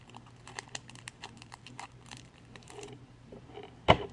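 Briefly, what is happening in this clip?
Foil baseball card pack wrapper being crinkled and torn open by hand: a long run of irregular crackles.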